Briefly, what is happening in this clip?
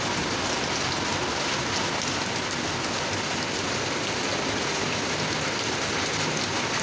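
Steady rain falling on a terrace and its potted plants: an even hiss of rain with a few sharper drop ticks here and there.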